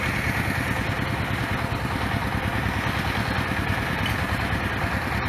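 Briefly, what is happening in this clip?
Small stationary engine powering a water-well drilling rig, running steadily.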